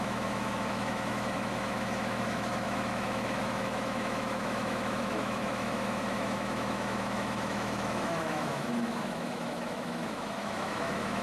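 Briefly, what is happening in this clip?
Truck engine running steadily at a constant speed while driving the truck-mounted hydraulic crane.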